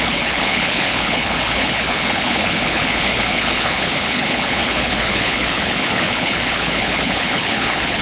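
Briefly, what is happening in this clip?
Aquarama rollover car wash: a quieter stretch of machinery hum as the gantry travels.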